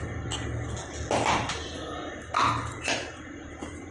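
A few light taps and clinks of a small steel spoon against a stainless-steel mixing bowl as powdered spice is knocked off into the flour, in two pairs with short pauses between.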